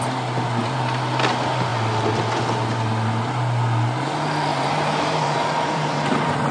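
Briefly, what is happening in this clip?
Bobcat T590 compact track loader's diesel engine running steadily as the loader pushes soil to backfill a trench.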